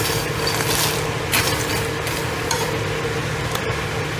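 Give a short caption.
Steel spoon stirring salted peanuts dry-roasting in a nonstick pan.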